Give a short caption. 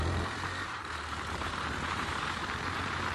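TVS Raider 125's single-cylinder engine under way on the move.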